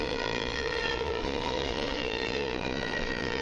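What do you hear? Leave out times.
Lead GE Evolution Series diesel locomotives of a freight train passing close.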